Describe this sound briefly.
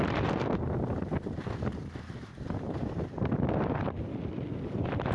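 Wind rushing over the microphone of a skier's camera during a downhill run, mixed with the rush of skis on packed snow.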